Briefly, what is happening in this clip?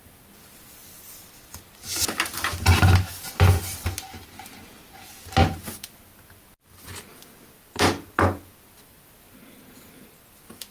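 Workshop knocks and thunks, as from hard workpieces or tools being handled, tapped and set down.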